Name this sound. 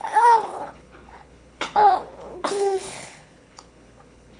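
baby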